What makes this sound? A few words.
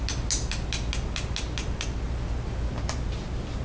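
paintbrush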